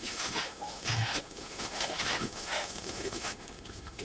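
Dry, dusty sand-cement crumbling in a hand, the grit pouring down in a stream of fine crackles and patters onto a gravelly heap.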